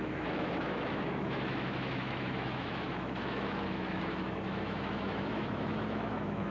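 Steady drone of propeller aircraft engines under a rushing wind noise, with a low hum of several tones. The sound changes abruptly a few times, as if spliced together.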